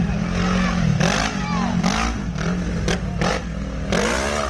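Side-by-side UTV engine revving up and down in repeated swells as it works over the dirt obstacles, with short bursts of noise mixed in. The sound cuts out for an instant near the end.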